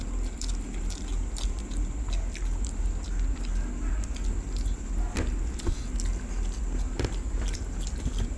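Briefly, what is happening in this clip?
Two people eating rice and chicken by hand: chewing and fingers working rice on plastic plates.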